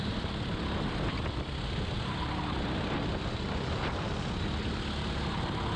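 Go-kart engine noise, loud and steady.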